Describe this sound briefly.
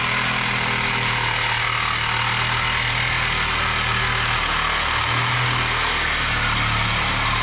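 A handheld power tool cutting down a metal exhaust bracket.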